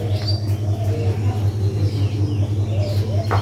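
Short bird calls repeating throughout over a steady low hum.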